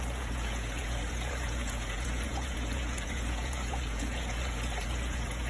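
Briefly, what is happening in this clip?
Steady trickle of water in a koi fry tank, running without a break over a constant low hum.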